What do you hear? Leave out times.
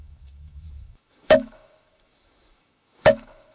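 Wooden stake being pounded into the ground with a log used as a mallet.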